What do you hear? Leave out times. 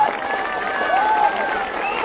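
A large crowd applauding and cheering, with voices calling out over the clapping.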